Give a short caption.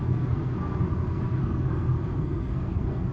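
Car interior road noise picked up by a windshield-mounted dash cam while driving: a steady low rumble of tyres and engine at highway speed.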